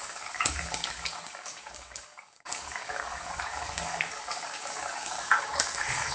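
Spinach and gram-flour pakoras deep-frying in hot oil: a faint, steady bubbling sizzle with small crackling pops. The sound drops out for a moment about two and a half seconds in.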